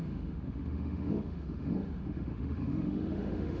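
Ducati Panigale V4 engine running through an Arrow titanium slip-on exhaust as the bike rolls at low speed. The engine holds a low, steady note, with two short rises in pitch between one and two seconds in.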